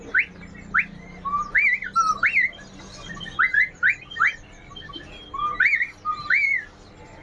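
Straw-headed bulbul (cucak rowo) singing: a run of loud, clear whistled notes that sweep sharply upward, some in quick pairs and some starting low before rising and falling, stopping about a second before the end.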